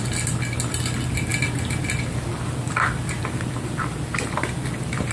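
Toy poodle eating from a plastic food bowl: faint scattered clicks and crunches of food against the bowl, with one sharper click about three seconds in.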